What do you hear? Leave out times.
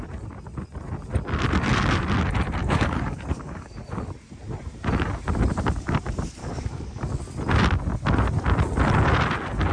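Strong wind buffeting the microphone, rising and falling in uneven gusts.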